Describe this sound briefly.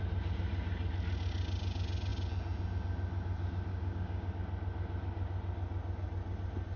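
Manifest freight train of tank cars rolling past close by: a steady rumble of steel wheels on the rails over a low drone.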